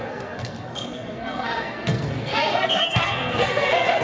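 Volleyball struck twice during a rally, once about two seconds in and again about a second later, echoing in a gymnasium amid players' and spectators' shouts.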